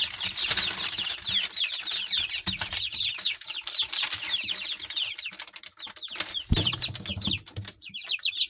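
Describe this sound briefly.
Chicks peeping.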